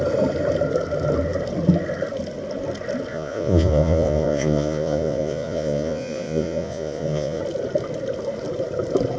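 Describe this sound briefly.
Muffled water sound picked up by a camera held underwater: a low, uneven rushing and gurgling that swells and eases.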